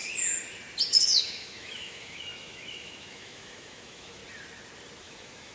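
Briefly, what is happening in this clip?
Songbirds singing in short, repeated phrases with high, thin notes, coming and going several times over a steady faint background hiss.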